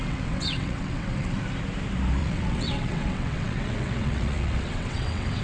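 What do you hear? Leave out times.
Birds chirping now and then.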